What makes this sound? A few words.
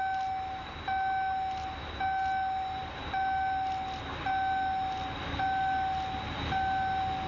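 level crossing signal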